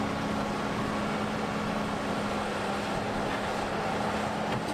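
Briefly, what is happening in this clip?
Large diesel engine of heavy earthmoving machinery running steadily, its pitch dipping and rising slightly now and then.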